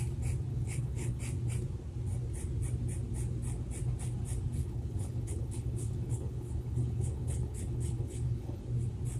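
Scissors snipping again and again through a thick ponytail of natural hair: faint, crisp cuts at about three to four a second, with a short pause near the end before a few more snips.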